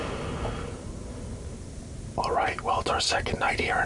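Low background hiss, then a man whispering, starting a little past halfway.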